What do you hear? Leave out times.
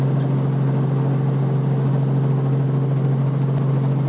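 Robinson R44 Raven I helicopter running on the ground, heard from inside the cabin. Its rotor and piston engine make a loud, steady drone that does not change in pitch or level.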